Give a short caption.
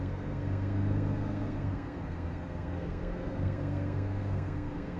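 Four-wheel-drive vehicle's engine running at low revs as it crawls over soft sand, its note rising and falling as the throttle is worked.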